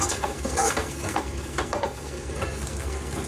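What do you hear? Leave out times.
A spoon stirring chicken in thick masala in a pot, scraping and knocking against the pot again and again over a low frying sizzle.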